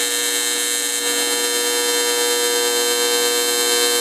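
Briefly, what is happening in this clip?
Miller Dynasty TIG welding arc buzzing steadily under foot-pedal control as a beginner runs a practice weld.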